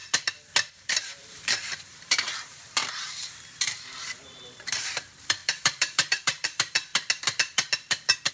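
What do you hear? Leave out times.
Two steel blades chopping kothu parotta on a flat iron griddle.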